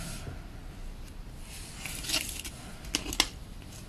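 Scissors snipping the ends of a knotted ribbon: a few faint, short snips about two and three seconds in.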